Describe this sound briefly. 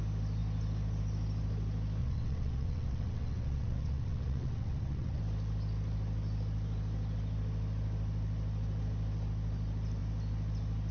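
Narrowboat's diesel engine running steadily while cruising, a low even hum.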